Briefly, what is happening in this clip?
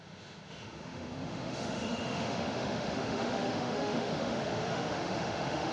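JCB backhoe loader's diesel engine running under load as the machine pushes and levels sand with its front bucket.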